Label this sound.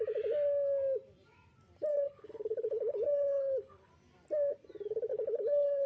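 dove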